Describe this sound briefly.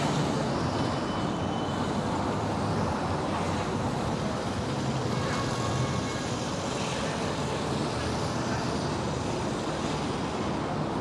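Steady road traffic noise from a busy expressway: a constant wash of passing cars and buses.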